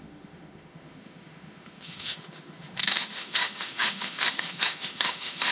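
Hand-twisted pepper mill grinding black peppercorns: one short twist about one and a half seconds in, then steady grinding from about two and a half seconds in, about four gritty strokes a second.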